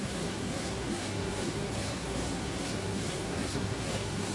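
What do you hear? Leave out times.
Heidelberg Speedmaster SM 74 four-unit sheetfed offset press with coating unit running in production: a steady mechanical din over a low hum, with a fast, even beat from the sheet cycle.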